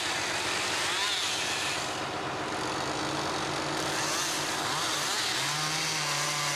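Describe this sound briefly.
County 1124 tractor's six-cylinder diesel engine running steadily under load as it drives a hydraulic log-loading crane.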